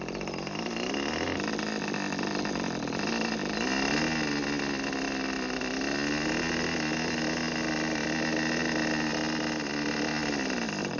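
Small engine of a radio-controlled model airplane running, its pitch rising and falling as the throttle is worked, then holding steady for several seconds before dropping shortly before the end.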